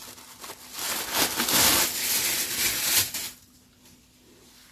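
Clear plastic wrapping crinkling as it is pulled off a folded stack of cotton fabrics, stopping about three and a half seconds in.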